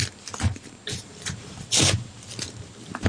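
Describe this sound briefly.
Giant foam squishy toy being squeezed and handled close to a microphone: a string of short, irregular scrunching and rubbing sounds.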